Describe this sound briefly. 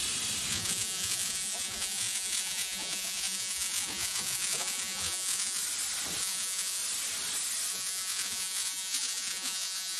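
Narrow-gauge steam locomotive with steam escaping in a steady loud hiss.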